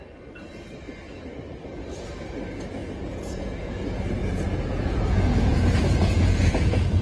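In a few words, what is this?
passenger train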